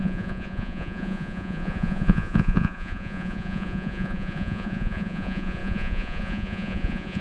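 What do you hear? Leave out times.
Bicycle being ridden over a stony dirt track: steady rolling and rattling noise.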